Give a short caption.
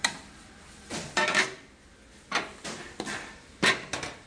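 Pots and a frying pan clattering as they are handled on a gas range.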